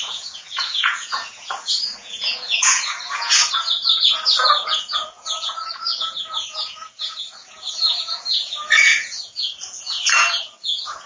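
Small birds chirping rapidly and continuously in short, high notes. Two sharp knocks near the end are the loudest sounds.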